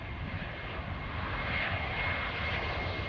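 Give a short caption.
Bombardier Global business jet's twin turbofans at low power while taxiing, a steady high whine over the engine noise.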